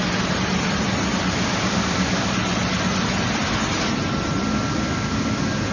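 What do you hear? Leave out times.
Steady industrial din of a hot-rolling steel mill line, with red-hot steel running on the roller tables.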